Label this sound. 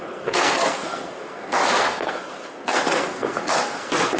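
firework battery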